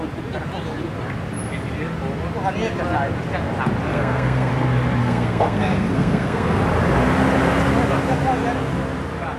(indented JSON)
{
  "title": "Ln., Sec., Zhongshan Rd., Zhonghe Dist. - Children Playground",
  "date": "2012-02-14 17:16:00",
  "description": "Children Playground, Sitting in the river, Traffic Sound\nSony Hi-MD MZ-RH1 +Sony ECM-MS907",
  "latitude": "25.01",
  "longitude": "121.51",
  "altitude": "15",
  "timezone": "Asia/Taipei"
}